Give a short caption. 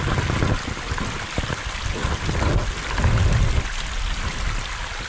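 Shallow creek water running over rocks in a steady rush.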